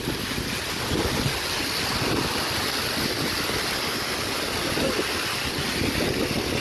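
Water jets and a falling water curtain on a children's splash pad, making a steady hiss of spraying and splashing water. Wind rumbles irregularly on the phone's microphone.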